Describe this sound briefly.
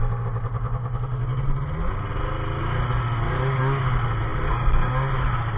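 Snowmobile engine idling steadily.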